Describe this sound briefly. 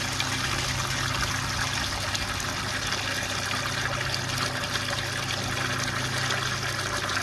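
Murky waste water from a koi pond filter gushing out of a pipe into a plastic tub, splashing and churning as the tub fills.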